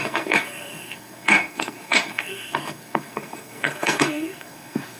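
Wooden jigsaw puzzle pieces clacking and knocking against a wooden tray puzzle board as they are handled and fitted: a string of sharp, irregular clicks, the loudest about one and a half seconds in.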